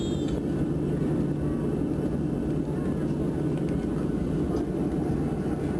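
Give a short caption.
Jet airliner cabin noise while taxiing: the engines run steadily at low power, a constant low rumble with a thin, high, steady whine on top.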